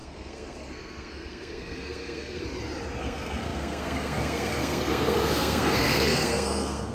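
Dump truck driving past on the road: its engine and tyres grow steadily louder as it approaches, are loudest as it passes about five and a half seconds in, then fade as it moves away.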